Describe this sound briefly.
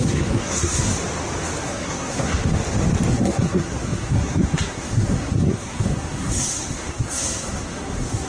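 A horse's hooves on a sand arena surface: dull, irregular thuds as it trots and canters, with wind noise on the microphone.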